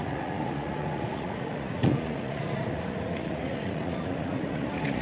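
Bus terminal din: buses' diesel engines running at idle in a steady hum, with a single sharp knock about two seconds in.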